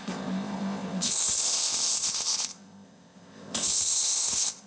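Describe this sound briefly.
Grizzly drill press running with a steady hum.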